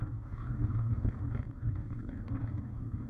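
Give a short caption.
Mountain bike ridden over a dirt trail: a steady low rumble of wind and motion on the microphone, with tyre noise and frequent short rattles and knocks as the bike rolls over roots and bumps.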